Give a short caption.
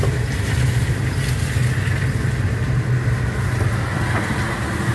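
Car driving, heard from inside the cabin.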